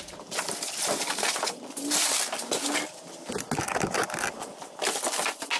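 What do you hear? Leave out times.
Cardboard packaging rustling and scraping, with scattered knocks and clatters as a boxed folding metal saw stand is handled and lifted out of its box.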